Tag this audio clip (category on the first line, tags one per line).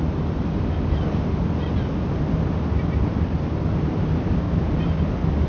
Soundscapes > Nature
recording
Puchuncavi
cave
sea
Chile
south
Valparaiso
america
field